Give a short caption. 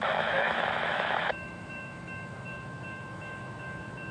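A scanner radio transmission ends with two clicks.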